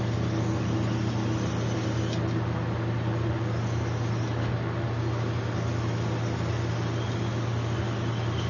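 Small electric drive motor of a toy RC car whirring in spurts as it drives and turns on concrete, cutting out briefly a few times, over a steady low hum.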